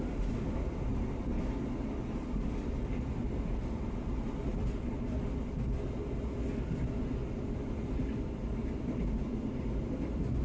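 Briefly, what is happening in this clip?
Running noise inside a passenger train coach at speed: a steady rumble of wheels on the rails with clickety-clack.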